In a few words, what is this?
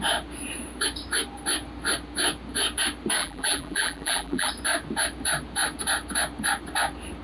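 marker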